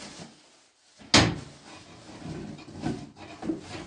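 Household things handled on the floor: one sharp knock about one and a half seconds in, with softer clattering and rustling around it.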